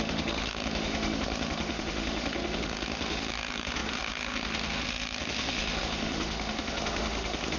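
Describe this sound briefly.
Bell 205A-1 helicopter running on the ground with its rotors turning: the Lycoming T53 turboshaft runs steadily under the rapid, even beat of the two-bladed main rotor.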